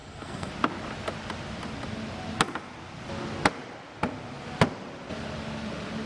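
Stiff plastic fairing clips on a Honda PCX 160 popping loose one after another as the front panel is pried off with a plastic trim tool: several sharp snaps, the loudest about a second apart.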